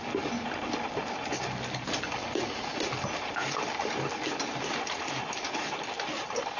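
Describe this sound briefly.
Husky licking and nibbling at a hollow carob Easter egg: quiet licking with scattered small clicks as its teeth catch the shell.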